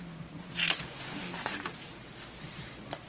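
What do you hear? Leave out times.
A page of an old book being turned by hand.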